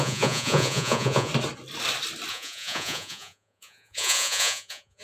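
Dry popcorn kernels scraping and rattling around in an enamel cooking pot. The sound runs for about three and a half seconds, then comes back in two short bursts.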